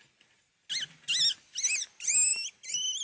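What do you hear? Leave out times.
Newborn mink kit crying while held in a hand.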